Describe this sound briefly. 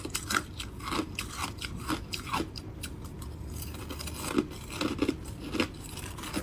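Crushed ice being bitten and chewed close to the microphone: a quick, uneven run of sharp, crackling crunches.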